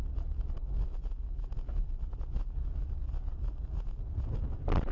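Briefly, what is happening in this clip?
Low, steady rumble of a car on the road, heard as dashcam audio.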